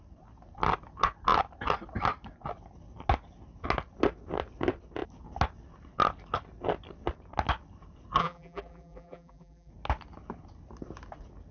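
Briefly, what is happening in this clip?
Close-miked crunching of a dry white chalk bar being bitten off and chewed. The sharp crunches come in runs, with short pauses between them.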